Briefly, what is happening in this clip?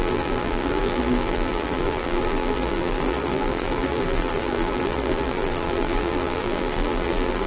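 Steady, faint hiss of background noise with no distinct sounds standing out of it.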